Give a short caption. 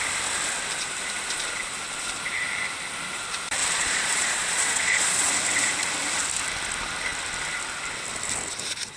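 Motorcycle on the move, heard from a handlebar-mounted camera: a steady hiss of wind and road noise with a faint wavering whine.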